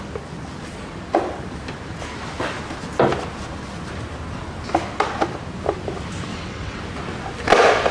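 Plastic engine cover of a Chevrolet Cruze's 1.8 Ecotec engine being worked off its mounts by hand: a series of short sharp plastic clicks and knocks, the loudest near the end.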